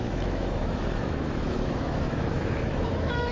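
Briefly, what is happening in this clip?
Motorcycle engine and wind noise while riding in traffic.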